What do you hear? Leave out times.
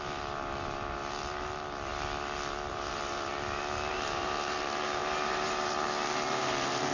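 Loudspeaker sound module on a large electric RC Albatros D.Va biplane, playing a steady drone of several held tones.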